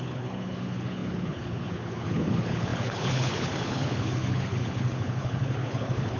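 Motorcycle engine running slowly while riding through floodwater, with water splashing and rushing around the tyres. The water noise grows louder about two seconds in.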